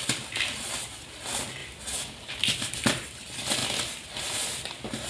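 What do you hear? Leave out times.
Gym chalk blocks being crushed and crumbled by hand: a continuous gritty crumbling as the chalk breaks down into powder, with a number of sharper crunches scattered through.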